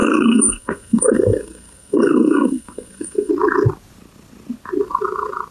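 A gray domestic cat purring close to the microphone while it kneads a cushion, the purr coming in about six pulses, each under a second long, with short gaps between them.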